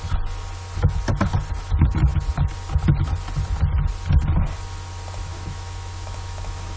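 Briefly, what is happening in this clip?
Computer keyboard typing.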